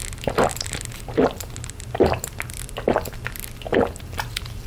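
A person gulping a drink from a glass: about six swallows, a little under a second apart.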